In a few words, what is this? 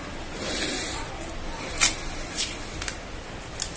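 masking tape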